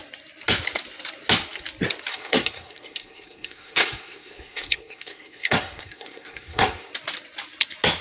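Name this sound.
wood chopping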